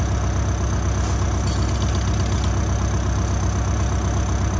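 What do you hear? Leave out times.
JCB backhoe loader's diesel engine running at a steady speed, with no revving.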